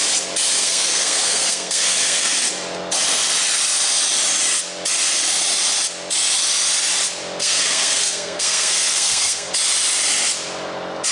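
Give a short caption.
Compressed-air spray gun spraying two-pack epoxy primer in repeated passes.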